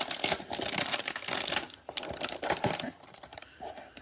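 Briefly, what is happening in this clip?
A cardboard trading-card hanger box being torn open and its cellophane-wrapped card stack handled.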